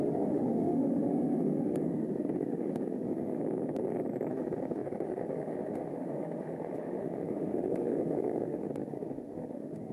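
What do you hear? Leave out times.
Titan IIIE-Centaur rocket lifting off.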